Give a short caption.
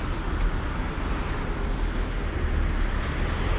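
Road traffic on a city street: cars driving past.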